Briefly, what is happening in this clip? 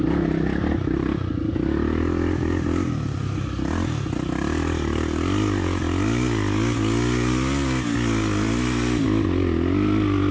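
Honda Tornado trail bike's single-cylinder engine running at a steady speed.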